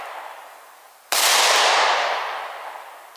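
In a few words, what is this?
gunshot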